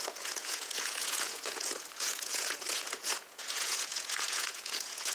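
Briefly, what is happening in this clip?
Plastic bubble wrap crinkling and crackling as it is handled and unwrapped by hand, in a dense run of irregular sharp crackles.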